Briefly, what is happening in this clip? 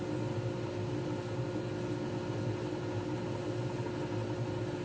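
Lathe running at a steady speed with a resin pen blank turning between centres: a steady motor hum with a couple of constant whining tones that never change pitch.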